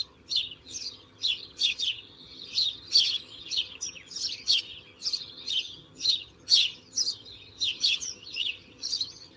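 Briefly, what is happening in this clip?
Several Eurasian tree sparrows chirping.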